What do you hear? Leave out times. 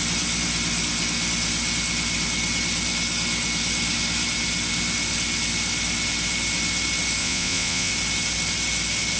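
CNC wood lathe running and turning a spinning wooden stick, its cutter taking off shavings. The machine gives a steady noise with a constant high whine.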